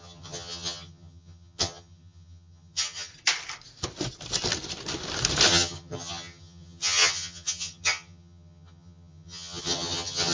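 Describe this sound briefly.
A heap of plastic-handled metal scissors clattering and clinking against each other as they are rummaged through and dropped, in irregular bursts with short pauses.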